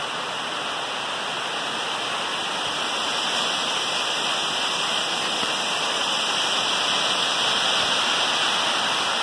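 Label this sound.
waterfall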